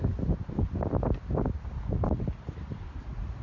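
Wind buffeting a phone's microphone, low rumbling gusts with a few short bumps of handling noise as the phone is moved about; it eases off in the last second.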